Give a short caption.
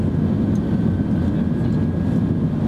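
Cabin noise inside an Airbus A380 climbing after take-off: a loud, steady low roar from its Rolls-Royce Trent 900 jet engines and the airflow over the fuselage, with a faint steady high tone on top.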